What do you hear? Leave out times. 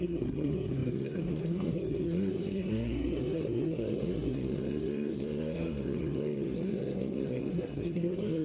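Dirt bike engine heard up close from the bike itself, its revs constantly rising and falling as it is ridden along a rough trail.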